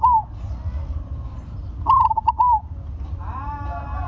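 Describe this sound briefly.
Zebra dove (perkutut) cooing.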